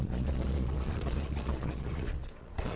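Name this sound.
mountain bike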